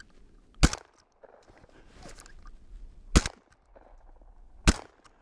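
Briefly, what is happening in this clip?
Three shotgun shots fired by the wearer of the camera at flying pheasants.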